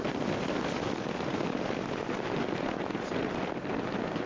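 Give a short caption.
A van driving slowly on an unpaved dirt and gravel road: steady tyre and road noise with many small crackles and pops of gravel under the tyres.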